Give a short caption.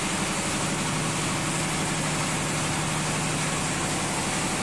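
An engine or motor running steadily with a low hum.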